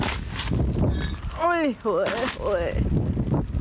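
Wind buffeting the microphone in a rainstorm, a heavy low rumble with sudden loud bursts of noise early on. A voice calls "oye" twice.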